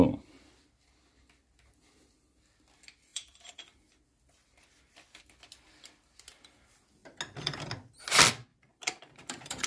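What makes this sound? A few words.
power tool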